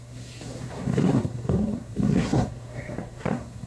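Seven-week-old Maine Coon kitten growling in several short, rough bursts while mouthing a feather wand toy.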